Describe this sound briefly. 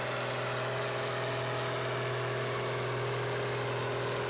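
Tractor diesel engines working hard under a steady heavy load.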